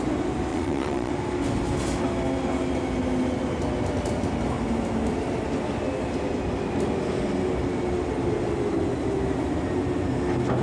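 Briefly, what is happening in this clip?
Running sound inside a JR West 115 series electric train, its MT54 traction motors and gears whining in tones that fall slowly in pitch as the train slows.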